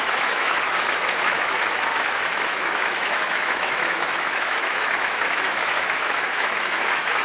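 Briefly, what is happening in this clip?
Sustained applause from a concert audience and the band.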